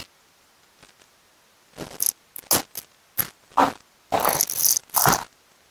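A scatter of light clicks, knocks and short rustles of dishes and utensils being handled in a kitchen, starting about one and a half seconds in.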